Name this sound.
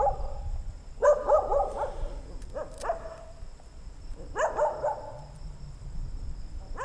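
dog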